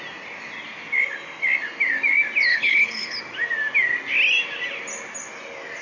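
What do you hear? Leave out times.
Songbirds singing at dawn: short chirping phrases come again and again, sometimes overlapping.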